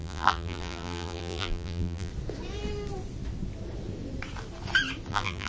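A cat meowing a few times, each call rising and falling in pitch, mixed with a few sharp clicks.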